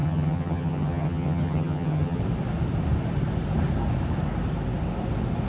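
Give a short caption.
Steady low rumble of city background noise, the hum of traffic and machinery around a street.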